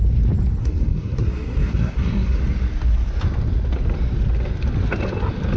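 Heavy wind buffeting on a handlebar-mounted action camera's microphone over the rumble of a racing dirt bike, a loud steady roar with a few small ticks.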